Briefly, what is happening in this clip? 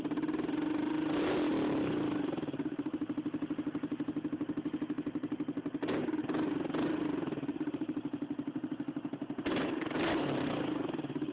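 Yamaha Crypton X's single-cylinder four-stroke engine running through an aftermarket Dragon exhaust, heard close to the tailpipe through a phone microphone.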